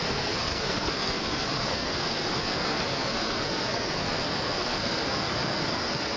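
Whitewater rapid rushing, a steady, even roar of churning water pouring through the rocks.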